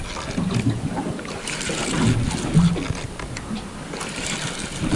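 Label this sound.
water lapping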